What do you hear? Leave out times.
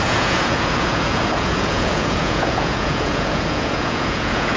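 Double-stack intermodal container cars of a freight train rolling past, a steady rumble and clatter of steel wheels on rail.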